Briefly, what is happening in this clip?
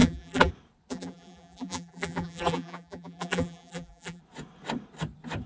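Plastic dash trim and loose screws clicking and rattling as screws are backed out with a Phillips screwdriver and a trim panel is worked loose.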